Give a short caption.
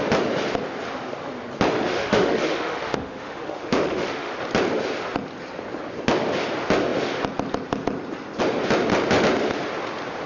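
Geisha 1740 Double Demolition firework cake firing shot after shot.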